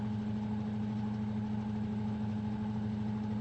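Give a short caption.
Front-loading washing machine spinning its drum fast.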